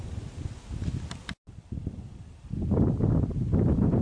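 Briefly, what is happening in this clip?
Wind gusting on the microphone.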